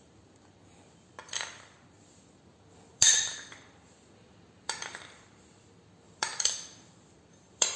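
A spoon clinking against a mixing bowl as potato wedges are coated with cornflour. About six separate sharp clinks with a short ring come roughly a second and a half apart, with two in quick succession near the end.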